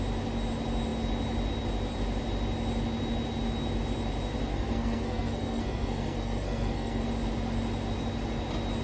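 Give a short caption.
Heavy diesel engine idling steadily.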